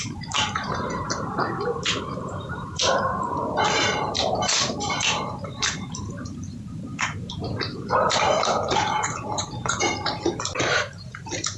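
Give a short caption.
Close-miked mouth sounds of someone chewing a mouthful of rice and fish: irregular wet clicks and smacks, with a few softer rustling stretches.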